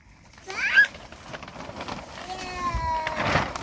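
A cat meowing twice: a short call rising in pitch about a second in, then a longer call falling in pitch near the end.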